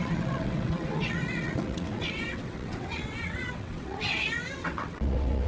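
Domestic cat meowing four times, each meow wavering in pitch. These are greeting meows, which the owner can't tell apart as "I missed you" or "I want food".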